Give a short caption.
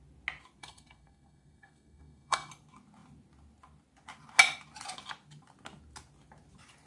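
Handling noise from a plastic Holga 120 camera: scattered clicks, taps and short rustles as the 120 film roll and its spool are taken out of the open film compartment.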